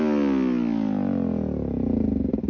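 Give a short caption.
Motorcycle engine revving hard again and again, its pitch climbing and dropping many times over.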